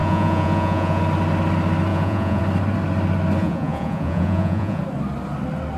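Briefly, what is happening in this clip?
Caterpillar 950F wheel loader's six-cylinder diesel engine running and revving up and down under load as it lifts and dumps a bucket of soil into a dump truck.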